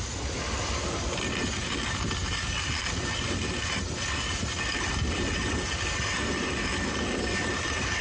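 Hand-cranked coffee grinder grinding beans as its handle is turned, over a steady low rumble of wind on the microphone. A single dull knock comes about halfway through.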